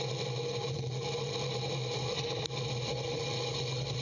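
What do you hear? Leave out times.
Road bike rolling on asphalt, heard through a bike-mounted action camera: steady tyre and drivetrain noise.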